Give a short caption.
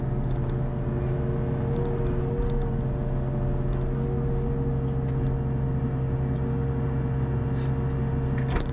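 Hitachi ZX48U mini excavator running steadily at working speed, engine hum with hydraulic whine as the boom and bucket move, and a few scattered knocks.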